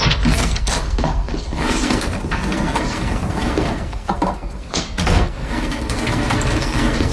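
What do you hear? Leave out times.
Television drama soundtrack with no dialogue: a steady low drone under scattered knocks and rustles.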